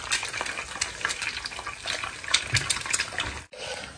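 Egg frying in oil in a pan, sizzling with many small crackles and pops; the sizzle cuts off abruptly near the end.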